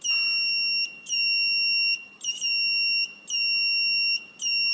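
Pulse-checker circuit's buzzer beeping, one high steady tone about once a second, each beep lasting most of a second. The beeps follow the comparator output, sounding with each heartbeat picked up through the finger.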